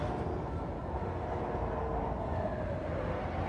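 Steady street ambience: a low, even rumble of city traffic.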